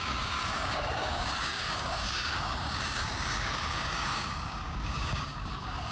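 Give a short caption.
1/8-scale RC buggy with a 1900 kV brushless motor on a Spektrum 130 A ESC, run on 4S, being driven: the motor whine rises and falls with the throttle, mixed with gear and tyre noise on concrete.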